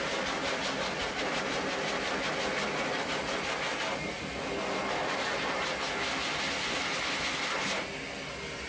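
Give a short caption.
Electric dog clippers running steadily with a hum and hiss, changing slightly as the blade works through the coat.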